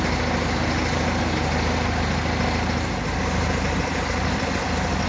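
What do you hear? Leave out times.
John Deere 4045TF four-cylinder turbo diesel of a jetter body, driving its high-pressure triplex water pump.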